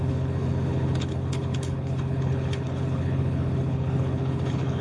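A fishing boat's engine runs at a steady low hum, with a few light clicks of tackle being handled partway through.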